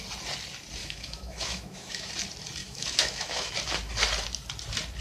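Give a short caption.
Plastic bubble wrap crinkling and rustling in irregular bursts as hands handle it and unwrap it from a small device.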